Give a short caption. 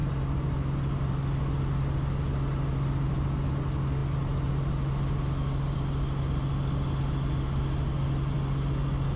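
Helicopter rotor and turbine noise: a loud, steady drone with a strong low hum.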